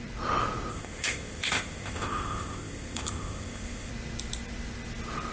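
A few faint, sharp clicks of computer keys and mouse buttons over near-silent room tone, two of them in quick succession about one and a half seconds in.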